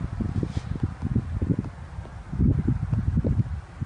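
Low, irregular rumbling and bumping of wind and handling noise on the microphone, a little stronger about two and a half to three and a half seconds in.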